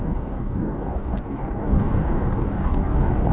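Wind buffeting the microphone of a bicycle-mounted camera while riding along a road, mixed with road noise; it gets louder about one and a half seconds in.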